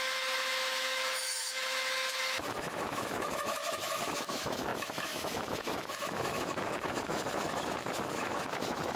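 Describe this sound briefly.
Table saw motor running with a steady hum and blade whine as a board is fed through.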